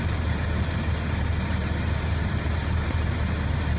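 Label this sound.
background rumble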